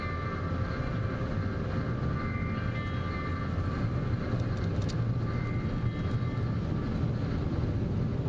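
Steady cabin noise of a moving vehicle: engine and tyre drone with a strong low rumble, heard from inside the car.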